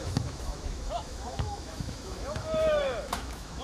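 Football players shouting calls to each other on the pitch, one long loud shout about two and a half seconds in, with a few dull thuds of the ball being kicked.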